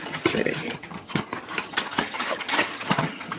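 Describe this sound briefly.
Plastic shrink-wrap being torn and peeled off a DVD case, crinkling in many irregular little crackles.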